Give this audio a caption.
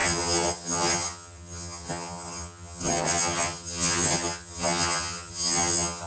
Sound effects > Objects / House appliances
OBJHsehld-Samsung Galaxy Smartphone, MCU Paint Roller Nicholas Judy TDC
A paint roller rolling.
foley, paint, paint-roller, Phone-recording, roll, roller